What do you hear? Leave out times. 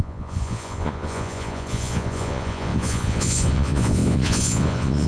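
DB class 440 (Alstom Coradia Continental) electric multiple unit approaching and passing close by, its wheels clattering irregularly over rail joints and points and growing louder as it nears.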